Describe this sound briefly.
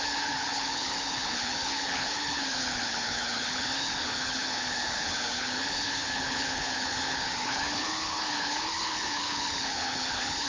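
FPV racing quadcopter's electric motors and propellers whining, heard from the drone itself, the pitch rising and falling constantly as the throttle changes during low flight.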